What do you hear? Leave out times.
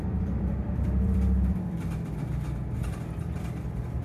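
Interior of a moving 2009 New Flyer DE60LFR diesel-electric hybrid articulated bus, with a Cummins ISL engine and Allison EP50 hybrid drive. The engine and road noise make a steady low rumble.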